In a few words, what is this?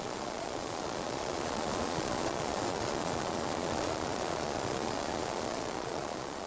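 rushing noise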